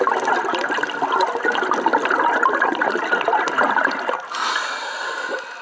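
Scuba diver exhaling through a regulator: a long burst of bubbling and gurgling lasting about four and a half seconds, followed near the end by the steady hiss of the next inhalation through the demand valve.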